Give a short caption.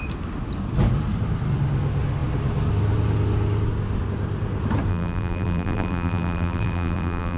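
Road and traffic noise heard while riding an e-bike in street traffic: a steady low rumble and hum of vehicles.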